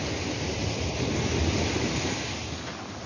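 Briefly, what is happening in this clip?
Sea surf washing up a sandy beach.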